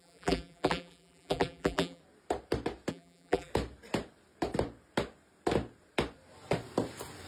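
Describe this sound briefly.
Heavy mallets pounding a slab of sesame candy dough on a stone floor slab.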